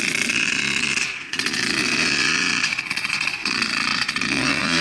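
Motocross bike engine revving, the throttle opening and closing. The revs drop sharply about a second in and again near the three-second mark, then climb quickly near the end.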